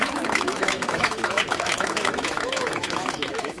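Small crowd applauding with many scattered hand claps, while people talk over it.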